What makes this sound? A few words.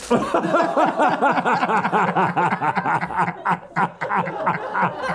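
laughter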